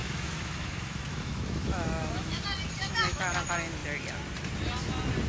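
Road traffic with a truck passing close by at the start, over a steady low rumble. A person's voice comes in briefly in the middle.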